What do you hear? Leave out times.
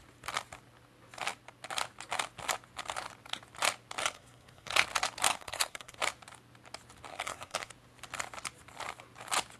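A plastic 3x3 speed cube being turned by hand: quick flurries of clicking, clattering layer turns with short pauses between them.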